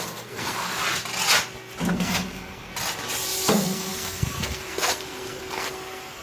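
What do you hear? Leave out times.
Several sharp knocks and clicks with rustling in between, as in handling noise in a small room, over a faint steady hum.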